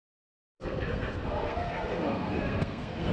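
Silence for a little over a second, then live sound cuts in suddenly: people's voices talking over a steady low rumble.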